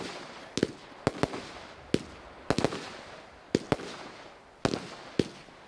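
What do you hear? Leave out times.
Original Fireworks 'Walhalla H' consumer firework firing shot after shot.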